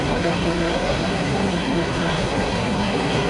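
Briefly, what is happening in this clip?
Freight train of open-top coal hopper cars rolling past: a steady rolling noise of steel wheels on rail.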